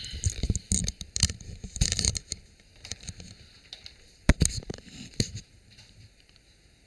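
Handling noise on a microphone: a quick run of knocks and rubbing, then a few separate knocks, the loudest about four seconds in, dying away toward the end.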